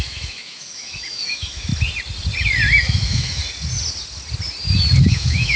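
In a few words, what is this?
wind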